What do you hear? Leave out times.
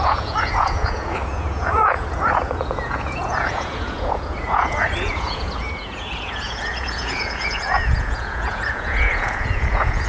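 Frogs croaking in a pond chorus, repeated rounded calls.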